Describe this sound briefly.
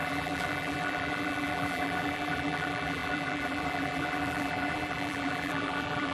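A steady mechanical hum made of several held tones over a light hiss, unchanging throughout.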